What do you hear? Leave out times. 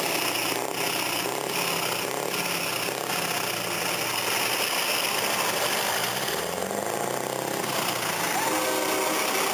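Scania 164L 580 truck's V8 diesel with open exhaust pulling away.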